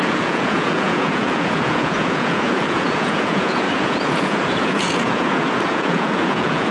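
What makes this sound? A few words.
river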